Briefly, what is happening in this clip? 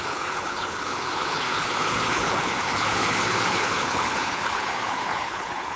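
A 1984 Chevrolet El Camino with a V8 driving past at low speed.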